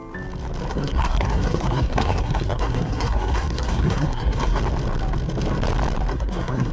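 Road and engine noise inside a moving car, picked up by a dashcam's microphone: a steady low rumble with a light rattle, starting about half a second in.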